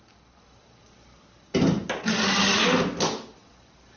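Cordless impact driver setting a No. 6 bronze screw into quarter-inch plywood: one burst of about a second and a half, starting abruptly about one and a half seconds in and stopping sharply.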